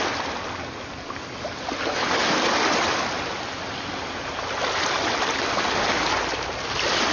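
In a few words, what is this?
waves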